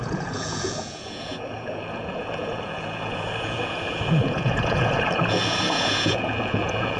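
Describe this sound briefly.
Scuba diver breathing through a regulator underwater.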